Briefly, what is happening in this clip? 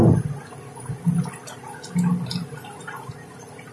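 Water boiling gently around pieces of snake gourd in a pan: faint bubbling with small scattered ticks.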